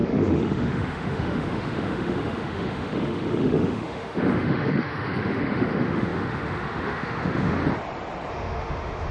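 Wind blowing across the camera microphone, a low rushing noise that swells and dips and changes in character about four and a half seconds in.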